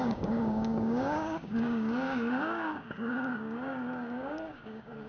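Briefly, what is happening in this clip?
Porsche 911 rally car's flat-six engine at full throttle passing close by. Its note climbs and drops sharply at each gear change.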